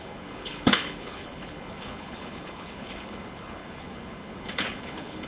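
Trigger spray bottle sprayed twice onto a motorcycle drive chain to soak it in diesel, a short spray about half a second in and a weaker one near the end.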